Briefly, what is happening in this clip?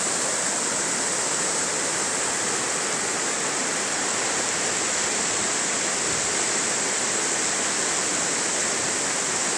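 Fast, shallow river running over rocks in white-water rapids: a steady, even rushing of water.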